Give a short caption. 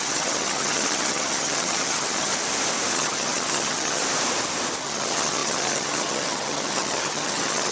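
Steady loud rush of airflow over the onboard camera's microphone of a Bixler foam RC plane in flight, mixed with the running noise of its electric motor and propeller.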